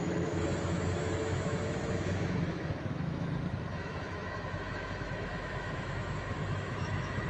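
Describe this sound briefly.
Heavy trucks' diesel engines running as they pass on the road, with a car among them: a steady low engine drone over tyre and road noise.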